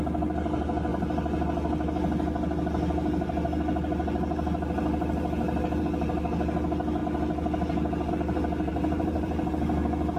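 Fishing trawler's engine and deck machinery running with a steady, even drone while the loaded net is hoisted aboard.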